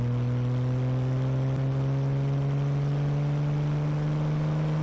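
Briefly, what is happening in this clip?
1965 Chevrolet Corvair's air-cooled flat-six engine and exhaust pulling uphill under load, recorded close to the tailpipe.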